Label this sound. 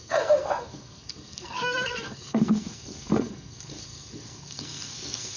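animal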